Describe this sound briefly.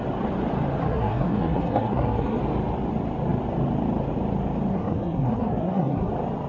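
Helicopter rotor and turbine engine running steadily as the helicopter descends to land, growing gradually quieter.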